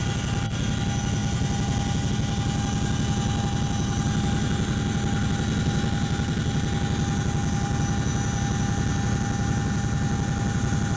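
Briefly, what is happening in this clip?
CH-47 Chinook helicopter heard from inside its cabin in flight: a steady rumble with a high whine held on one pitch over it.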